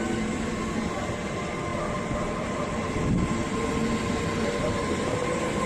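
ETR 104 "Pop" electric multiple unit moving along the platform: steady running noise with a faint whine, slightly rising in pitch near the end. A single short thump about three seconds in.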